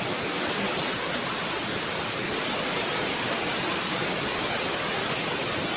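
Steady, even hiss of background noise with no distinct events; the monkeys make no audible calls.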